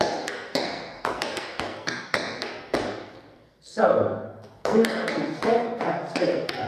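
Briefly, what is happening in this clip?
Metal taps on tap shoes striking a tiled floor in a rhythmic tap-dance sequence: a steady run of sharp clicks from steps and taps, stepping behind and out to the side.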